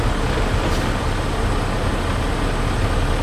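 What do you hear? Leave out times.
Heavy diesel semi-trucks hauling loads of lumber driving past in traffic, their engines pulling and shifting, with the pitch rising and falling.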